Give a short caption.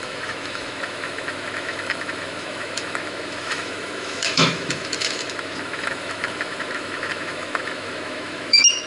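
Touch controls of a glass-ceramic cooktop beeping as they are pressed: seven short beeps of one pitch, unevenly spaced, over a faint steady hum.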